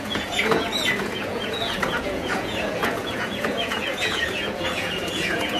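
Caged poultry clucking and chirping, many short calls overlapping without a break.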